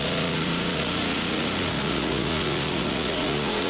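Boosted Chevy V8 race engine running loud at wide-open throttle on an engine dyno, its engine speed climbing through the second half of the pull.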